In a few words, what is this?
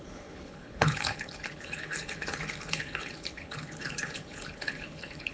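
pouring water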